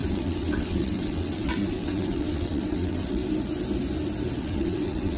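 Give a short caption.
Steak searing in a cast-iron skillet: a steady sizzle over a low rumble, with metal tongs clicking against the pan.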